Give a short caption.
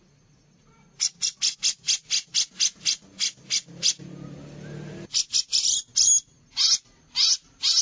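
Brown-cheeked bulbul (cucak jenggot) calling.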